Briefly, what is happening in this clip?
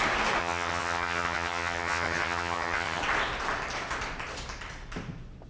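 Audience applauding.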